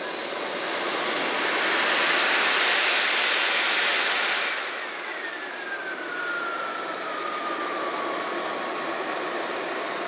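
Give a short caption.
Electric ducted fan of an RC jet, a JP 90 mm metal fan, whining and rushing as the model flies a pass.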